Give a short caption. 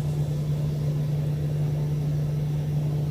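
A steady low machinery hum: one deep tone with a fainter one above it, over a low rumble.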